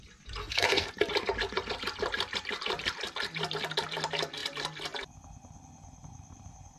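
Milk pouring from a plastic bottle into a large aluminium pot, splashing in rapid irregular glugs. It cuts off abruptly about four and a half seconds in, giving way to the quieter steady hiss of the gas burner under the pot.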